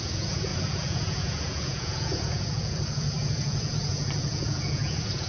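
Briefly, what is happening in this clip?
Steady high-pitched drone of insects calling without a break, over a low steady rumble.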